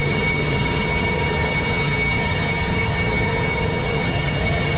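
Sukhoi Su-30MKI's twin Saturn AL-31FP turbofans running at ground idle: a steady jet whine with several high whistling tones over a low rumble.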